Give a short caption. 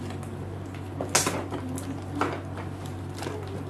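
Hands and scissors at work on a taped cardboard parcel: a few separate sharp clicks and knocks of hard items being handled.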